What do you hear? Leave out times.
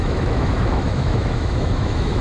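Motorized bicycle's small four-stroke engine running steadily under way during its break-in run, with heavy wind noise on the microphone from riding.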